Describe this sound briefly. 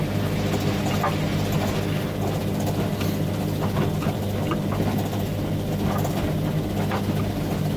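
Hoover front-loading washing machine rinsing on its Daily 59 Min programme: the drum motor hums steadily while wet, sudsy laundry tumbles and sloshes, with scattered small clicks and knocks.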